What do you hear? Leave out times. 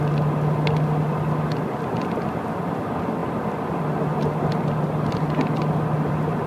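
Car engine and road noise heard from inside the cabin while driving.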